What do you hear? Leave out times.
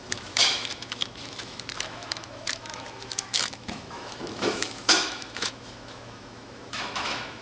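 Cardboard box and its packaging being opened and handled: irregular rustles, scrapes and light knocks, a few louder than the rest.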